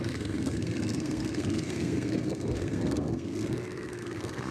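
Dirt bike engines running, their level rising and falling unevenly.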